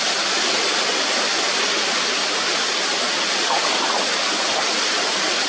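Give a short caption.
Steady rushing noise of flowing water.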